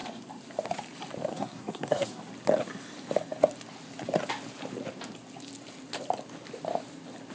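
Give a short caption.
Dogs gnawing a raw beef rib bone: irregular crunches and wet chewing and licking sounds.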